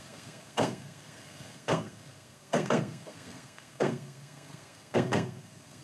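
Pen tip tapping on a touchscreen display: a series of short, sharp taps about a second apart, some in quick pairs, as interface items are selected.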